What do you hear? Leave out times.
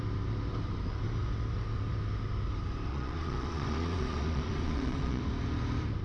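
Royal Enfield Interceptor 650's parallel-twin engine and exhaust running steadily at road speed, its pitch drifting a little, with wind rush over the rider-mounted microphone.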